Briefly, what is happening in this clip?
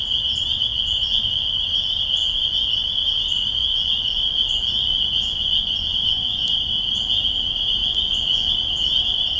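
Pond frogs calling in a dense, steady, high-pitched spring chorus, with short higher chirps scattered over it.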